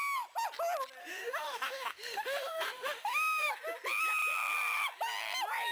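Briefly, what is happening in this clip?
A person screaming in panic.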